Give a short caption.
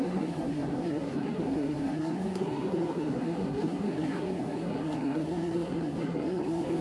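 Steady cabin noise of an airliner in flight, heard from a window seat: the jet engines and airflow make a constant low rush.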